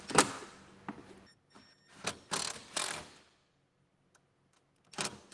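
Cordless driver run in three short bursts, driving the license plate frame's mounting screws into the rear of the UTV.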